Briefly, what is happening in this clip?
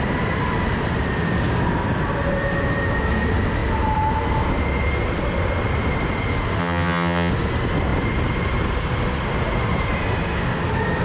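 Go-kart driving at speed.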